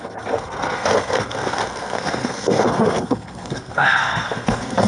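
Handling noises as a crappie is put into a plastic cooler on a kayak: irregular rustling and scraping with small clicks, and two sharp knocks, the loudest about two and a half seconds in and another near the end.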